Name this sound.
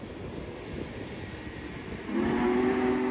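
train whistle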